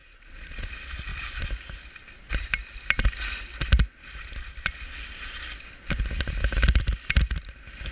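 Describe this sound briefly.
Skis sliding and scraping over packed snow on a downhill run, with wind buffeting the microphone in uneven gusts.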